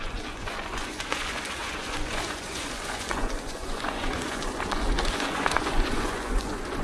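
Bicycle being ridden: tyres rolling over the path with many small crackles, clicks and rattles, and wind rumbling on the microphone.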